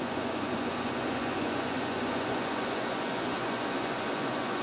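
Five-axis CNC machining center running, a half-inch ball end mill finishing the impeller hub: a steady hiss with faint steady tones underneath.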